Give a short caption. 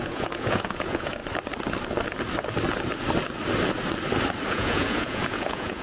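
Heavy rain pouring onto open water, a steady dense hiss of countless drops hitting the surface.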